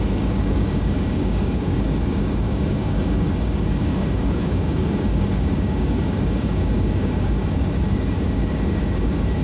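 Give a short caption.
Cabin noise of a Boeing 737-300 on final approach, heard from a window seat beside the wing: a steady roar of its CFM56-3 turbofan engine and airflow, with a thin high whine over it.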